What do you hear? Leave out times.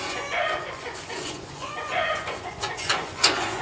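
Sharp clicks and knocks of hands working the front turn-signal lamp socket into its bumper housing.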